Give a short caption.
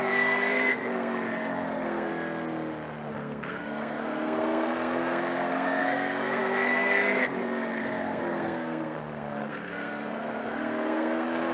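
Super Late Model race car's V8 engine heard from inside the car, accelerating hard down each straight and lifting off into each turn.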